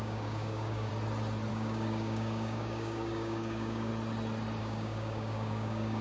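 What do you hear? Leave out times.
Exmark Lazer Z E-Series zero-turn mower's Kawasaki FX730V V-twin engine running steadily at mowing speed, blades engaged in the grass.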